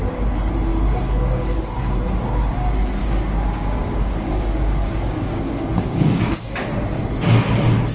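JBJ-7 comforter packing machine running with a steady low motor hum and mechanical rumble. Two short, louder rushes of noise come near the end, about six and seven seconds in.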